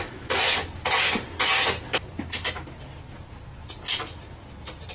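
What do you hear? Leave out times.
Hand ratchet wrench worked in quick back-and-forth strokes, each stroke a short rasp of ratcheting clicks, tightening the bolts of an exhaust crossover clamp and bracket.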